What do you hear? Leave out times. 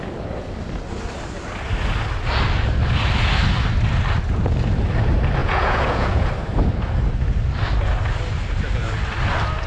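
Wind buffeting the microphone while skiing downhill.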